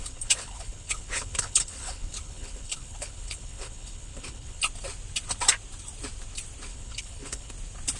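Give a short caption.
Close-up eating sounds: chewing tater tots with nacho cheese and chili, with scattered small clicks and crackles from the mouth and from a fork against the food container, a few of them louder.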